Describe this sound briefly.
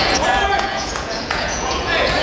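Live sound of a basketball game: a basketball bouncing on the court and repeated sharp knocks of play, with voices of players and spectators, echoing in a large sports hall.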